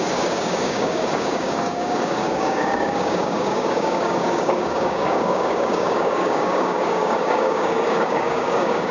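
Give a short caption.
Keisei 3500-series renewed electric train running, with the rumble of wheels on the rails. Over it, the traction motor whine rises slowly in pitch as the train picks up speed.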